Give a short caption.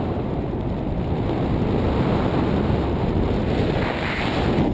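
Wind buffeting the camera microphone during a descent under an open parachute.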